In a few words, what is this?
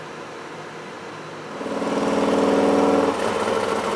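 motorcycle engine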